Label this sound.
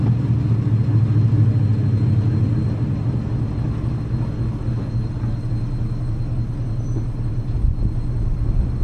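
locomotive engine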